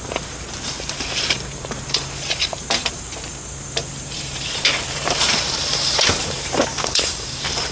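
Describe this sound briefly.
A few sharp clicks and light knocks from handling a tape measure and a heavy wooden beam, scattered irregularly, with soft footsteps and scuffs on leaf-littered ground between them.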